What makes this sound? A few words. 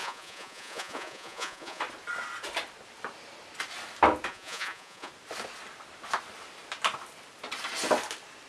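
utensil scraping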